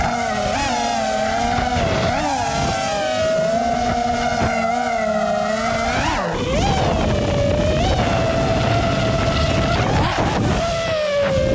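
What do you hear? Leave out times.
FPV racing quadcopter's brushless motors and propellers whining, the pitch rising and falling with the throttle.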